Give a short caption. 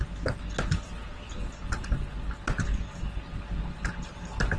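Computer keyboard being typed on slowly, with separate, irregularly spaced keystrokes as a short captcha code is entered.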